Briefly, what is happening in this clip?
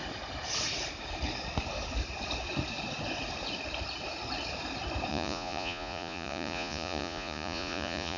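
Steady rush of river water running over shoals.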